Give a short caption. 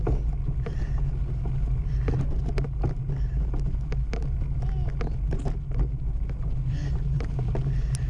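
Steady low rumble of wind buffeting and tyre noise on a camera riding a mountain bike across grass and dirt. Faint voices and light clicks come through above it.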